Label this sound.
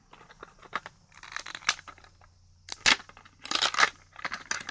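plastic bag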